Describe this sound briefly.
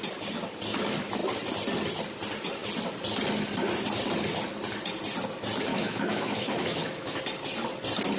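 Automatic cartoning machine running, its mechanisms making a busy, irregular metallic clattering and clicking.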